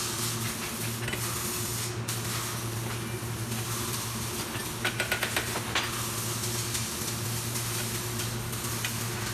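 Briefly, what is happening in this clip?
Steel parts clinking and clattering as they are picked from a bin and set into a welding jig.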